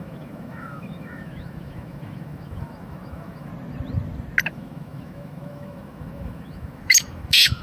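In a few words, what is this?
francolin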